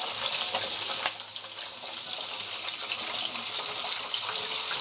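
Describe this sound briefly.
Frozen potato fries, dropped straight from the freezer into hot oil, set off sudden, loud sizzling and crackling with scattered pops as the frozen surface water boils off.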